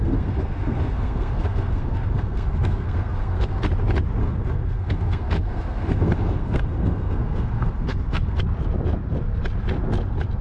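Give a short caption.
Wind buffeting the microphone in a steady low rumble while a bicycle rolls along a street, with many quick clicks and rattles from the bike and its camera mount over the road surface.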